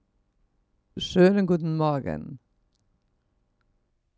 Speech > Conversation / Crowd
O Mann Mamm Mann, Schönen Guten Morgen
woman, girl, voice, german, fx, background, talk, female, vocal, speak